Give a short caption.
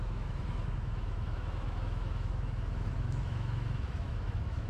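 Steady low rumble of a vehicle driving through city streets: engine and road noise, with traffic around.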